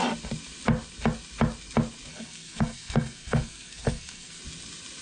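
Chef's knife chopping a tomato on a plastic cutting board: sharp knocks of the blade hitting the board, about three a second in short runs, stopping about a second before the end.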